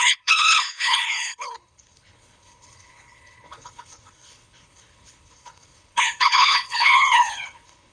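A Self Blue (lavender) Old English Game bantam rooster crowing twice at close range. Each crow is a few broken notes ending in a falling, drawn-out note.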